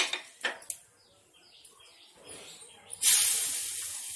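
A few sharp taps as rice-flour roti dough is patted out on a banana leaf, then about three seconds in a loud sizzle starts suddenly as the wet dough lands on the hot tawa, fading slowly.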